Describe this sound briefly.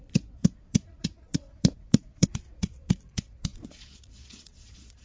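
A round hand stone pounding whole spices, dried red chillies and garlic on a flat stone grinding slab.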